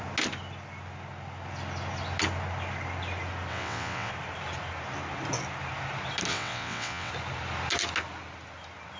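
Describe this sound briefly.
Handling noise from a handheld phone: a handful of sharp, irregularly spaced clicks and knocks.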